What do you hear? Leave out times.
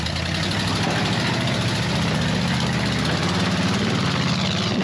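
Vehicle engine running and slowly gaining revs.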